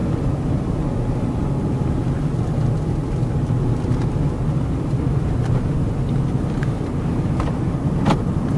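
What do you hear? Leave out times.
Car being driven, heard from inside the cabin: a steady low rumble of engine and tyres on the road.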